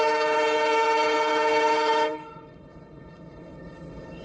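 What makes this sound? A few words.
diesel locomotive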